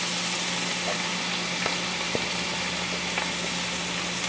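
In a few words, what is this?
frying onions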